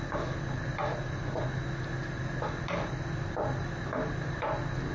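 Wooden spoon knocking against a frying pan while stirring diced calf heart: about eight light, irregular clicks over a few seconds.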